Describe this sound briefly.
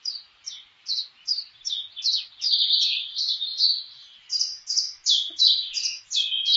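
Songbirds chirping and singing, a steady stream of short high notes and trills.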